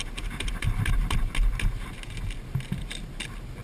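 Rapid clicks, knocks and rustles of a motocross glove brushing and bumping close to a helmet camera's microphone. They are thickest in the first two seconds, then fade to a faint rustle.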